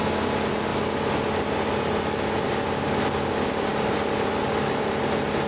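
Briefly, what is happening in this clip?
Steady drone of a Flight Design CTSW light aircraft's Rotax 912 four-cylinder engine and propeller in cruise, heard inside the cockpit.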